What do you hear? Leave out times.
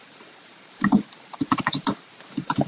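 Typing on a computer keyboard: quick runs of keystrokes.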